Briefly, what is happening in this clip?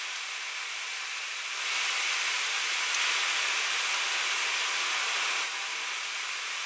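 Fairchild J44 turbojet on a first start attempt. A few clicks and a low electric hum come first.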